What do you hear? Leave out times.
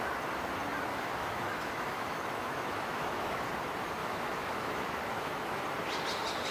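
Steady outdoor background noise, even and unbroken.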